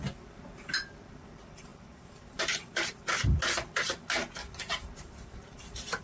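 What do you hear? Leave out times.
A deck of oracle cards being shuffled by hand in quick clusters of crisp card flicks and snaps, with cards laid down one by one onto a cloth-covered table.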